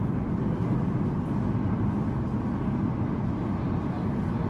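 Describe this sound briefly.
Class 345 electric train running steadily through a tunnel: a continuous low rumble of wheels on rail.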